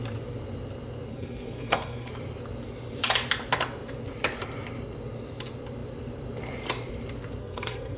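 Fingernails picking and peeling at a soaked label on a plastic Fujifilm disposable camera: scattered small clicks and scratches, with a quick cluster about three seconds in. A steady low hum runs underneath.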